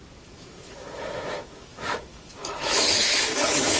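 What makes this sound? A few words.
eating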